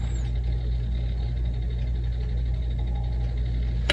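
A steady low hum with faint background hiss, unchanging throughout.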